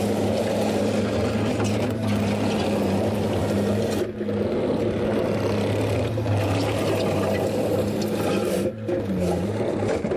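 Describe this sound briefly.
Case TV450 compact track loader's diesel engine running steadily, with scraping and clatter from the bucket working dirt and broken concrete.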